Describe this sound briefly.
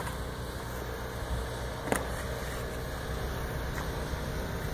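A motor running steadily with a low hum.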